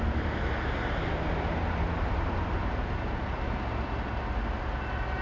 neoscenes: painting the street at night